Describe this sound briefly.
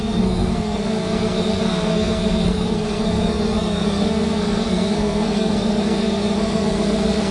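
Multirotor drone's electric motors and propellers humming steadily, heard from the camera on board, with rough wind noise underneath.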